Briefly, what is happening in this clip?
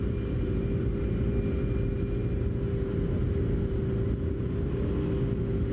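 Sport motorcycles idling together in a group, a loud, steady engine rumble with a constant hum that does not rise or fall.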